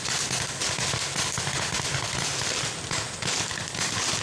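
Rapid, irregular sharp pops and cracks, several a second, mixed with rustling through grass and brush: paintball markers firing during a skirmish in undergrowth.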